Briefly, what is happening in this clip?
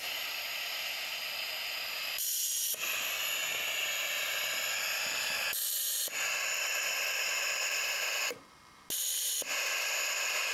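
Compressed air hissing through valves that regulate the pressure in a balloon.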